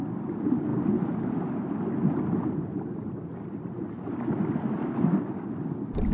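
Muffled, low, rumbling underwater noise picked up by the camera in its housing, rising and falling irregularly, with a short knock near the end.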